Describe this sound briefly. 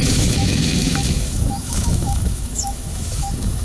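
Aerosol wound spray hissing onto the injured elephant's leg.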